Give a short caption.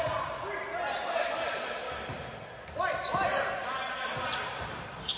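Indoor volleyball rally in an echoing gym: the ball struck again and again by players' hands and arms, amid players' shouts and chatter.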